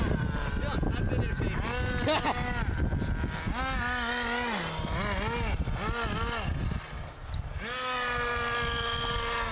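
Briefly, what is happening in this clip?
Small glow-fuel two-stroke engine of an HPI nitro RC truck running at high revs, its pitch repeatedly climbing and dropping back as the throttle is worked while it drives.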